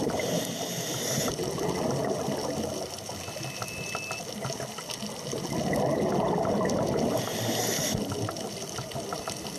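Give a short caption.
A scuba diver breathing through a regulator underwater.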